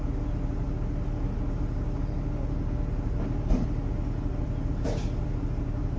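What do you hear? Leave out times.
Engine of a truck-mounted boom lift running steadily, driving the boom.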